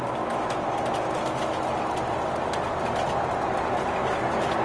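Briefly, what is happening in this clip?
Interior ride noise of an Alexander Dennis Enviro500 double-decker bus cruising on a highway: a steady drone of the diesel engine and tyres on the road, with faint whines and occasional light rattles.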